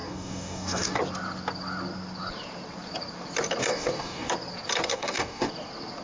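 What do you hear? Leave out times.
Car battery cable clamps being set back onto the terminal posts and tightened with a ratchet.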